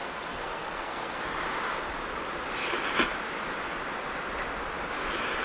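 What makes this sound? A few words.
noodle slurping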